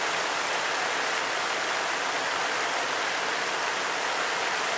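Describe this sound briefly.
Pool waterfall ring: a curtain of many thin streams of water pouring down into the pool, a steady splashing hiss.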